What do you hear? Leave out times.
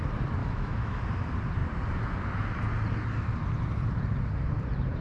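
Steady outdoor noise of a parking lot: wind rumbling on the microphone over traffic noise.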